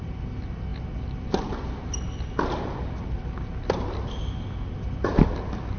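Tennis rally on an indoor hard court: four sharp hits, racket strikes and ball bounces about a second apart, echoing in the large hall, the last the loudest.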